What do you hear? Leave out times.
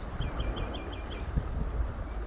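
Wind rumbling on the microphone by a lake shore.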